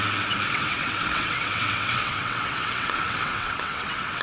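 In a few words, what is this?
ambience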